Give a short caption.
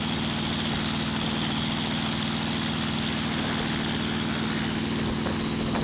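Small helicopter's engine running steadily with its rotor turning.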